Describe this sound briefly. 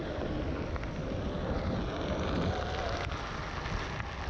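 Wind buffeting the microphone while riding a Onewheel XR, with a faint wavering hum underneath that rises and falls.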